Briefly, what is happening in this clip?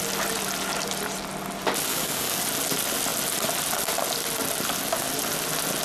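Thick sauce sizzling and bubbling as it reduces in a small saucepan, with a silicone spatula stirring and scraping the pan.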